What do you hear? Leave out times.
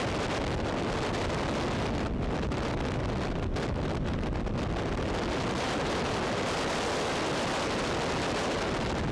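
Freefall wind buffeting a skydiver's camera microphone: a loud, steady rush of noise.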